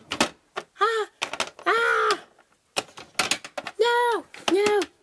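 A high voice making several short wordless vocal sounds, each rising and falling in pitch, with light clicks of plastic toy figures being moved on a tabletop between them.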